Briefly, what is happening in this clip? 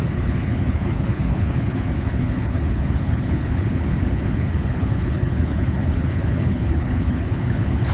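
Cabin noise of a Boeing 787 descending on approach, heard from a window seat beside its GE GEnx engine. A steady low rumble of engine and airflow carries a faint thin whine on top.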